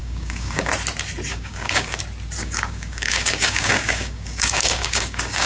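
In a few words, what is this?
paper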